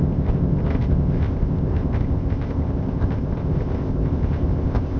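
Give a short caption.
Chevrolet Suburban driving steadily on a gravel road, heard from inside the cab: a constant low rumble of tyres and engine, with a few scattered light clicks.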